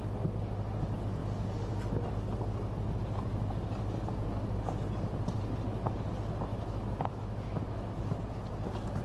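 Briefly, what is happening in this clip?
Steady low rumble of wind on the microphone, with faint hoofbeats of a horse cantering on a sand arena.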